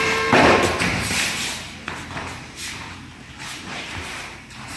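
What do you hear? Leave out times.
Kicks landing on padded taekwondo chest protectors.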